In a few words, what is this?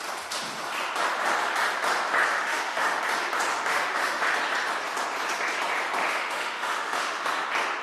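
applause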